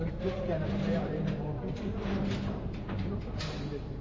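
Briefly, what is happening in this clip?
Indistinct chatter of a small group over a low hum, with a few sharp metallic clanks and footsteps as people step into a steel mine shaft cage.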